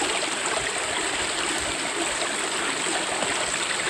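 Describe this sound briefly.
Middle fork of the Coquille River flowing: a steady, unbroken rush of running water.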